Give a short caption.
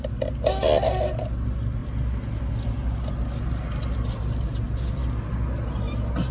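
Lemonade sipped through a plastic straw.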